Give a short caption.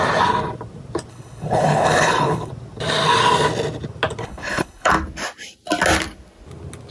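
Wrapping paper being handled by hand: rustling, sliding and tearing. Further on comes a long stretch of metallic foil wrapping paper crinkling as it is folded, with a few sharp taps in between.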